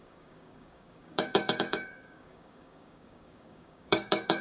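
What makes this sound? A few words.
spoon and glass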